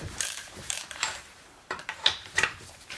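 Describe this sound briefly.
Ratchet wrench with a long thin socket clicking in short runs, with metal tool clinks and knocks, as the bolts sunk in the Yamaha XT600 engine's cylinder bolt holes are loosened.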